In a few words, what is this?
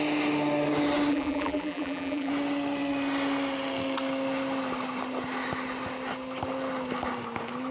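model airplane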